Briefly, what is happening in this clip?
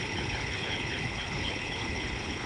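Outdoor ambience: a steady background hiss and a constant high-pitched tone.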